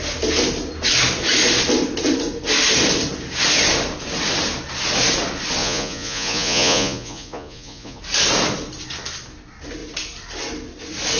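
Insulated electrical wires rubbing and scraping as they are pulled through a plastic wiring conduit, in a series of irregular strokes, each under a second long.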